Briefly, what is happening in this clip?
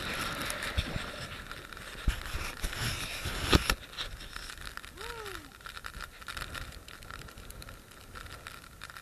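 Strong wind and rain buffeting the camera microphone, with crackling, rustling and a few sharp knocks from the camera being handled.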